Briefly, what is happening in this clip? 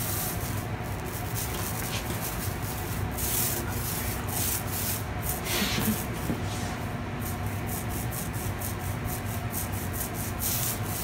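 Small paint roller rolling enamel paint onto a metal drawer face: a faint, irregular swishing rub with each back-and-forth stroke.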